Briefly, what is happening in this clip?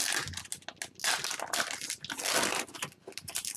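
Foil wrapper of an Upper Deck hockey card pack crinkling and tearing as it is ripped open by hand.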